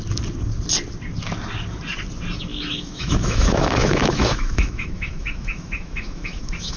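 Outdoor ambience with a brief rushing noise about three seconds in, then a small bird giving a quick run of short, evenly spaced high chirps, about five a second for some two seconds.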